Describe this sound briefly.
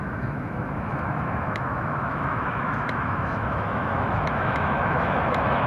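Boeing 737 jet airliner on landing approach passing low overhead.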